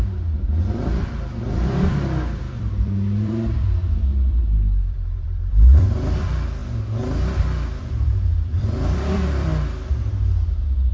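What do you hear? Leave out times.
Audi Quattro's turbocharged five-cylinder engine, heard through a newly fitted Milltek exhaust, revved up and down several times while standing.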